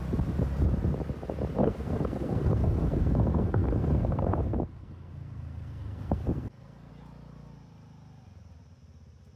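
Motorcycle riding along a street: wind buffeting the microphone over the engine running. About seven seconds in it cuts suddenly to a much quieter, steady low engine idle.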